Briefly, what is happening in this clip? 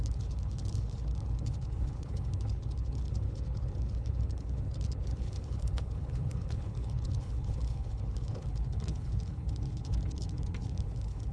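A Ford Ka heard from inside its cabin while driving slowly: a steady low rumble of engine and road noise. The engine note rises and falls gently with the revs, and there are a few light clicks.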